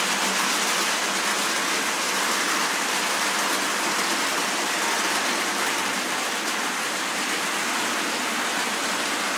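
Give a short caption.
Steady hiss-like rolling noise of N gauge model trains running on the layout's track.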